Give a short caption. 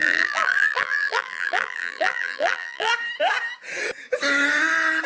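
Loud, hearty laughter.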